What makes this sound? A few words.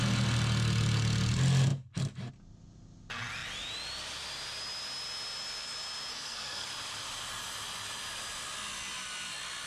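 circular saw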